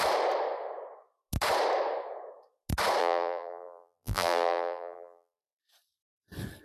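Four shots from a SCCY CPX-2 9mm pistol loaded with hot surplus ammunition, about a second and a half apart, each echoing and dying away over about a second. A few faint rustles follow near the end.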